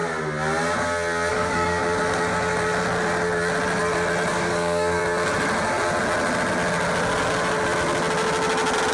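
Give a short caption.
A vehicle engine revving hard.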